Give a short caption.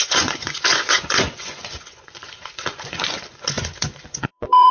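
Plastic bubble mailer crinkling and crackling as it is gripped and pulled at by hand in an attempt to tear it open.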